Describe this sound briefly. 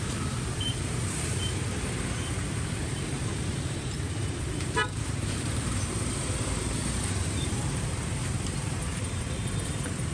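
Busy street traffic: a steady low rumble of motor vehicle engines.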